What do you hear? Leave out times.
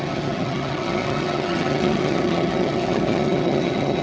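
Outboard motor on a bay boat running steadily at cruising speed. A constant engine whine sits over the rush of water and wind.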